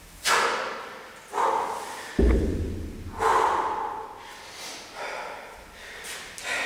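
Heavy, forceful exhalations from exertion after a set of pistol squats, coming about once a second at first and then weaker. About two and a half seconds in, a thud as the kettlebell is set down on the floor.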